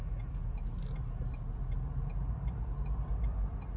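Steady low road and traffic noise inside the cabin of a 2021 Ford Bronco moving slowly with its soft top folded back, the open roof letting the outside noise in.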